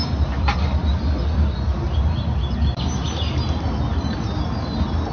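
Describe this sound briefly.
Outdoor woodland ambience: faint, short bird chirps over a steady low rumble.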